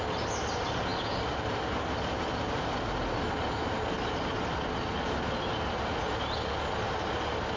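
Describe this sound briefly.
GWR Class 150 diesel multiple unit idling at the platform, its underfloor diesel engines giving a steady hum.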